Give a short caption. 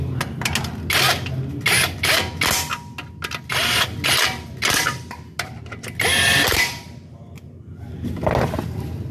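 Metal hand tools clicking and clinking on the bolts of a Toyota 2AR-FE engine's balancer shaft assembly: a quick run of sharp clicks.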